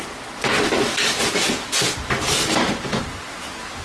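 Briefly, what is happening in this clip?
Cardboard shoe box being handled on a desk: rustling and a series of short knocks as the lid and box are moved and set down.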